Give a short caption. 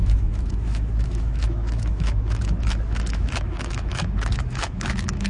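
Wind buffeting the microphone with a steady low rumble, overlaid by irregular crackling clicks.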